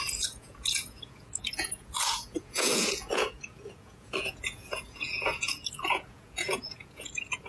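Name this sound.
chewing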